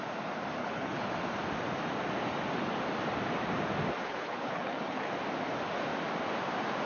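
Ocean surf washing onto a sandy beach, a steady noise of breaking waves that slowly grows louder.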